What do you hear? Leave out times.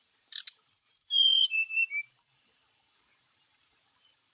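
Brown-chested jungle flycatcher singing.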